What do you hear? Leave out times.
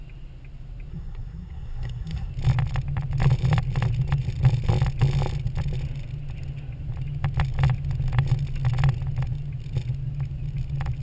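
Inside a car's cabin.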